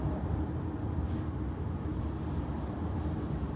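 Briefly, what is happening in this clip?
Steady low road and engine rumble heard from inside a moving car's cabin.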